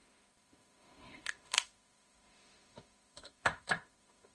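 Small plastic clicks and taps of lipstick tubes being handled: a cap clicked shut and tubes knocking against a clear acrylic makeup organiser. There are two clicks about one and a half seconds in, then a quicker run of four or five near the end.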